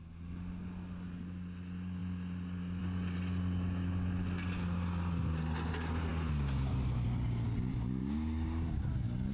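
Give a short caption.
ATV engine running as it tows a rider in a tub across grass, its pitch dropping and coming back up several times.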